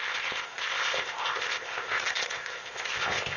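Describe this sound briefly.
Camera shutters clicking in quick bursts.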